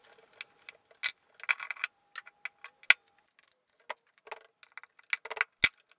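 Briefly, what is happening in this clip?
Metal clicks and clinks of a puller being fitted and worked to draw the pulley off a single-phase electric motor's shaft.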